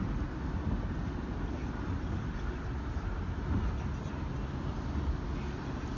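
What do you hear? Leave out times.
Road and tyre noise of a car driving on a highway, heard inside the cabin as a steady low rumble.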